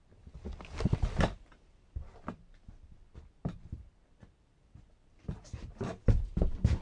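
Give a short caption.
A commotion of repeated crashes, bangs and clattering, as things are knocked about and broken.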